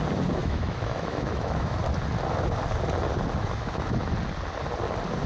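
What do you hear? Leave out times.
Steady rain falling on a flooded street and its pooled water, with water running into a curb-side drain grate that has been cleared of leaves, over a low rumble.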